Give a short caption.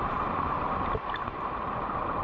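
Steady rushing of a rain-swollen mountain stream running in spate as a muddy torrent, loud and unbroken.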